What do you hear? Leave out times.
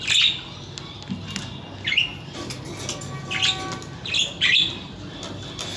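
Budgerigars calling: short, sharp chirps and squawks at irregular intervals, some in quick pairs.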